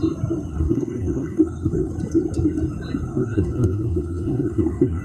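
Steady low roar of jet engines and rushing air heard inside the cabin of a Southwest Boeing 737 climbing after takeoff.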